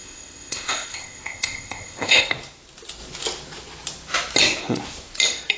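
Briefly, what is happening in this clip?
Metal wheel spokes clinking and tapping as they are threaded through the flange holes of a dirt-bike wheel hub during wheel lacing: irregular sharp clinks.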